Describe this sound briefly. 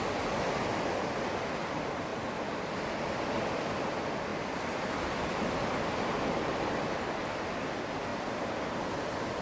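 Small Black Sea waves breaking and washing up over the sand at the shoreline.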